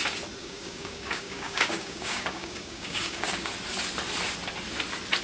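Papers rustling and shuffling as they are sorted through by hand: a string of soft, irregular crinkles and slides.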